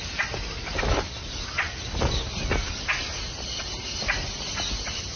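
Vultures at a carcass: faint, scattered taps and scuffles, roughly one a second, over a quiet outdoor background.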